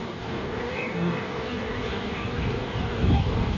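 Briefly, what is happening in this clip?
Honeybees humming steadily from an open hive as its frames are worked.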